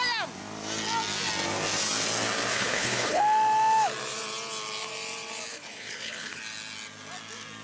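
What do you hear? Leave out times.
Several small racing kart engines running in a race, their pitch rising and falling as they accelerate and pass, with voices in the background.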